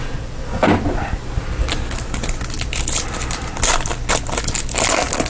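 Silver foil trading-card pack being torn open by hand, its wrapper crinkling and crackling, busiest and loudest in the second half. A single short knock about a second in.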